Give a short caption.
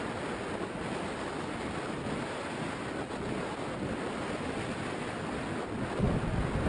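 Steady rush of wind over the microphone of a camera riding on an Easy Star II RC plane in flight.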